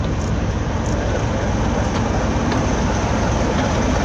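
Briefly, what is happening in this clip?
Class 33 diesel locomotive D6566 running as it hauls a train of coaches in, its Sulzer eight-cylinder engine giving a steady rumble that grows a little louder as it approaches.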